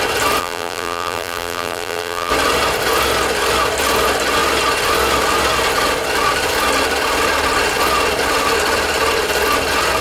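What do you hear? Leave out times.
Bernina longarm quilting machine stitching in stitch-regulated mode: the motor runs steadily and the needle stitches in a fast, even rhythm as the head is guided through free-motion spirals.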